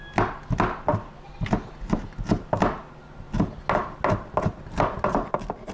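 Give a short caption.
Cleaver chopping garlic cloves on a bamboo cutting board.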